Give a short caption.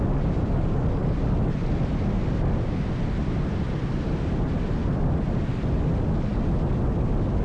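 Wind buffeting the microphone over the road noise of a moving car.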